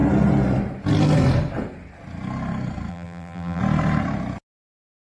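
Tiger growling and roaring: a deep growl, a louder roar about half a second in, then lower growls that cut off suddenly near the end.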